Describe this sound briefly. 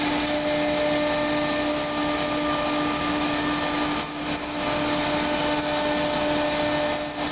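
Philicam four-spindle ATC CNC router cutting a wood panel, its spindle running steadily under the whoosh of the dust-extraction hoods.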